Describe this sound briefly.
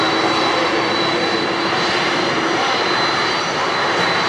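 Boeing 747-400's General Electric CF6 turbofan engines running at low power on the ground: a steady jet rush with a high whine and a lower hum.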